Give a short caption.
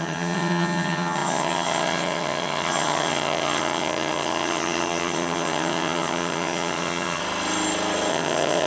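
Milling machine with its cutter facing the top of a small cast cylinder end plate, a steady machining sound of the cutter taking metal off to bring the part to height.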